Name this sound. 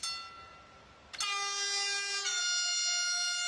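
freight train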